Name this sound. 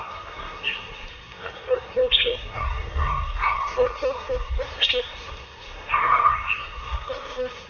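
dog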